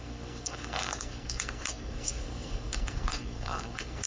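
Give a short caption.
Small glass shot glass with a handle being tapped with gloved fingertips: irregular light taps, each a sharp click with a brief high glassy ring.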